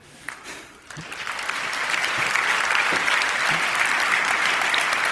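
Audience applauding, starting about a second in and building to steady clapping.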